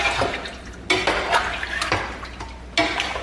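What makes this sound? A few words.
stirring curd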